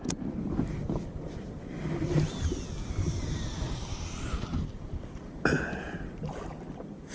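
Round baitcasting reel's spool spinning freely as the line pays out on a cast, a high whirring whine that falls in pitch over about two seconds, over a low steady rumble from the boat.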